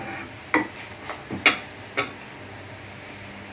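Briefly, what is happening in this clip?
Plastic ladle knocking and scraping against the rims of a ceramic serving bowl and a cooking pot while curry is ladled out, in a series of irregular sharp taps, some with a short ring.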